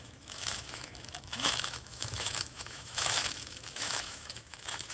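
A run of short crinkling rustles, coming irregularly about once a second.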